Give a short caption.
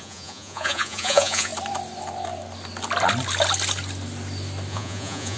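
Water sloshing and splashing in a plastic basin as a puppy is bathed in it.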